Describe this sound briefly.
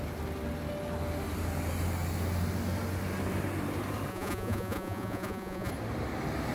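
Road traffic of heavy fuel tanker trucks and cars passing: a steady low diesel engine rumble with tyre noise.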